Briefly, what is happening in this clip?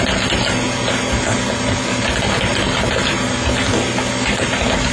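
Typing on a computer keyboard.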